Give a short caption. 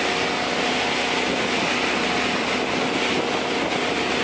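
Fishing boat's engine and deck machinery running steadily, with water and a mass of small fish rushing and splashing in the hold.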